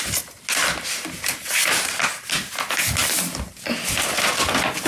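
A sheet of letter-size paper rustling and crinkling in short bursts as it is unfolded and pressed flat by hand.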